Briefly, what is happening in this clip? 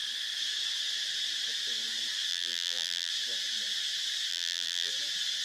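Steady, unbroken high-pitched chorus of insects buzzing, with no pauses or changes in level.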